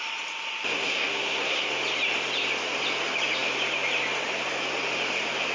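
Dense chorus of broiler chickens in a cage house, a steady high cheeping chatter with single calls standing out. About half a second in, a low steady machine hum joins it.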